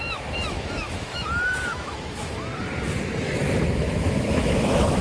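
Sea waves washing onto the beach, with wind buffeting the microphone, growing louder from about three seconds in. In the first half, a run of short high repeated calls is heard, then two longer ones.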